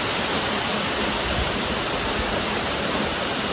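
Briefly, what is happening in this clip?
Steady rain falling, an even hiss of drops.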